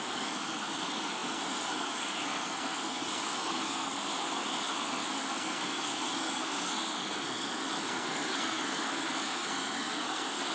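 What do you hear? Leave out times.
Business jet's rear-mounted turbofan engines running steadily at ground idle: a continuous rushing noise with a high whine that does not change in level.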